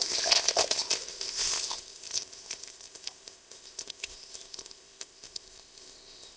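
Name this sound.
dip net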